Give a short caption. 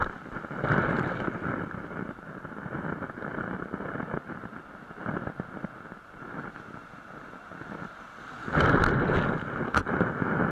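Sea surf washing up the beach and over a microphone at the water's edge.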